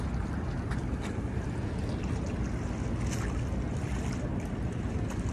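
Wind buffeting the microphone, a steady low rumble, with sea water lapping against a concrete pier and a few faint ticks.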